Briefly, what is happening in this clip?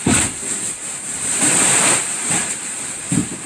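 Plastic bubble wrap rustling and crinkling in bursts as it is pulled out of a large cardboard bike box.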